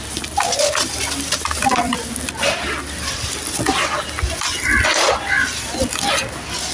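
Dry sand-cement chunks crushed and crumbled by hand, gritty crunching and crackling as grains and bits pour into a plastic tub of dry sand. There is a sharp crack near the end. A short voice or animal call sounds in the background about four and a half seconds in.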